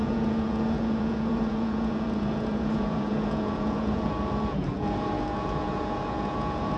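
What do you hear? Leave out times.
Skoda Favorit Group A rally car's four-cylinder engine heard from inside the cabin, held at high steady revs at speed.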